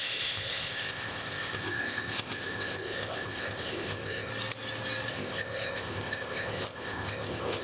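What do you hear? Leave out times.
Small electric drum coffee roaster running with a steady hum, with scattered clicks of coffee beans moving in the machine and its cooling tray.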